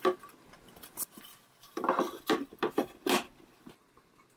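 MDF spoil boards being slid and set down on a CNC router's aluminium-extrusion frame: a few scrapes and knocks, with a cluster about one and a half seconds in and the loudest knock about three seconds in.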